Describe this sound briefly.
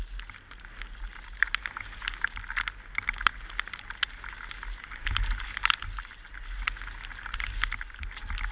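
Orange 223 downhill mountain bike rattling down a wet, slippery trail, heard from a helmet camera: tyres on wet ground, frame and chain clattering, and many sharp knocks over roots and rocks, with wind on the microphone.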